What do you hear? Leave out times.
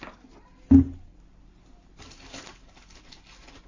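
Handling noise as a plastic water bottle and other things are moved about: light knocks and rustling.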